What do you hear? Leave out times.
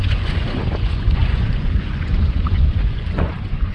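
Wind rumbling on the microphone aboard a bass boat on choppy open water, with waves washing against the hull and a few faint knocks.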